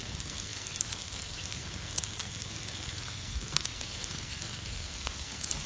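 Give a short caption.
Marinated chicken pieces sizzling on a wire grill over a charcoal fire: a low steady hiss with occasional sharp crackles.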